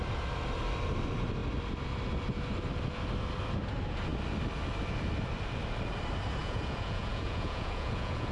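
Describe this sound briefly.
Wind rushing over the microphone of a moving motorcycle, with the Suzuki V-Strom 650 XT's V-twin engine running underneath, its pitch drifting slowly up and down.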